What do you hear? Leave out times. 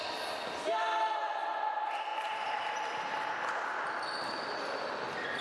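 Futsal players shouting and calling to each other in a sports hall, with the ball being kicked and bouncing on the hard court floor.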